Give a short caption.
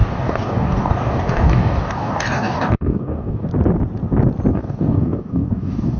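Scuffle on grass: irregular thuds and rustling over a steady noisy background.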